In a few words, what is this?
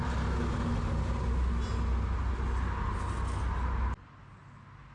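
background rumble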